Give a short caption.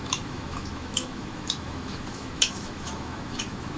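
Wet eating sounds: a scattered series of short sharp clicks and smacks from chewing and from fingers mixing rice and curry.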